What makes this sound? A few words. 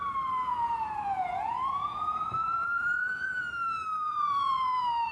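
siren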